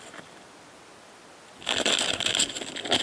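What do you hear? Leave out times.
Close-miked scratching and clicking from a mating pair of karakane-hana-kamikiri longhorn beetles moving on a plant, sounds the recording presents as their courtship sounds.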